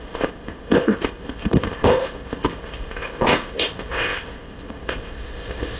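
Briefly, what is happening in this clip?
Hands handling trading-card slabs and boxes on a desk: a string of light clicks and knocks.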